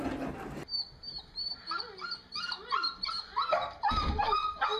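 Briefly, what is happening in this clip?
Dog whining and yipping in a quick run of short, high-pitched cries, excitedly greeting its returning owner.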